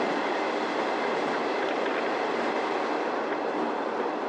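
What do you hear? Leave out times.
Diesel railcar running along the line, heard from inside the carriage.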